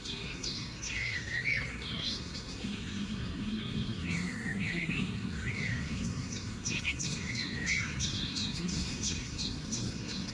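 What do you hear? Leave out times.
Several small birds chirping and calling, with repeated bursts of fast trills, over a steady low background noise.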